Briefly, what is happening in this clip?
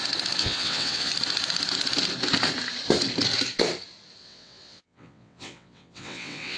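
Battery-powered Plarail toy train's small motor and gearbox whirring steadily as it runs along plastic track pulling a line of other toy trains.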